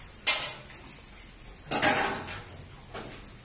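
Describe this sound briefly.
A few short knocks and clatters of household objects being handled.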